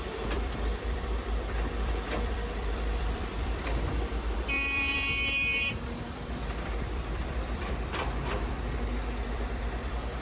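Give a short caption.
Heavy diesel engines of a Kobelco SK250 excavator and the dump trucks it loads, running with a steady deep rumble.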